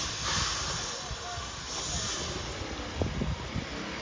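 Outdoor street background noise: a steady hiss over a low rumble, the hiss swelling for a second or so about half a second in.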